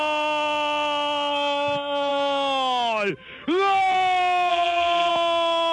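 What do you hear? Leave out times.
A radio football commentator's drawn-out goal cry: one long held "gol" whose pitch sags slowly.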